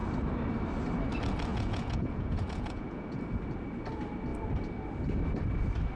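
Canon 5D Mark IV's shutter firing a rapid burst of clicks about a second in, with a few more clicks just after, over a steady low rumble.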